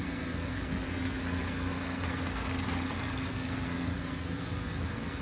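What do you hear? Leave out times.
Vehicle engine running at a steady drone with tyre and road noise, heard from aboard the moving vehicle.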